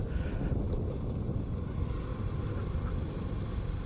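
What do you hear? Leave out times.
Motorcycle running along a dirt track, its engine mixed with a dense low rumble of wind and road.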